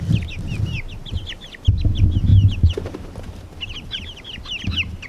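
A flock of baby chicks peeping: a rapid, unbroken run of short, high, downward-sliding peeps from several birds at once. A few low rumbles sound underneath, near the start and again about two seconds in.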